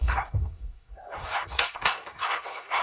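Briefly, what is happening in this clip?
Sheets of printed paper being handled and laid over a spiral notebook.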